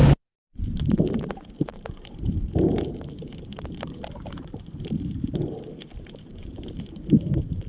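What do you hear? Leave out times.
Motorboat's engine running at speed.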